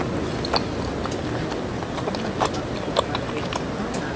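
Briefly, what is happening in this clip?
A person chewing a mouthful of lechon paksiw (braised roast pork) and rice close to the microphone, with many small wet mouth clicks scattered throughout.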